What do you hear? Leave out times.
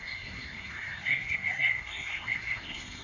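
Small birds chirping in short runs of quick chirps several times over, against a steady background hiss.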